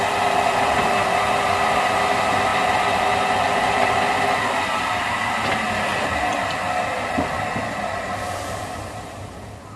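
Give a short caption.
Assembled wood lathe switching on and running with a steady motor whine while a drill bit in the tailstock chuck bores into the spinning mahogany vase blank.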